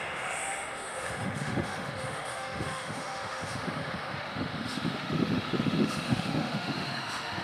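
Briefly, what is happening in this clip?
Diesel tractor engine running steadily as it drags a tine cultivator through dry soil.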